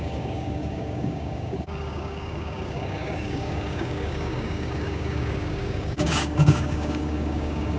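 Heavy truck engine running steadily, the concrete mixer truck's and pump's machinery at work. A few sharp clanks stand out about two-thirds of the way through.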